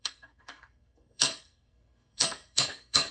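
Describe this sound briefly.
Small hammer tapping a pin punch to drive the trigger pin out of an Echo CS-680 chainsaw's handle.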